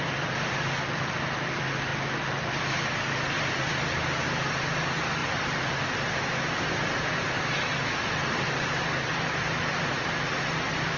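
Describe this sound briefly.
Steady hum and hiss of industrial machinery running.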